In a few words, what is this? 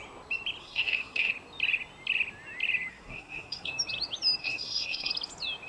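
songbird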